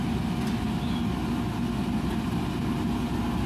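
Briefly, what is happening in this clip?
JCB 3DX backhoe loader's diesel engine running steadily while the backhoe arm digs.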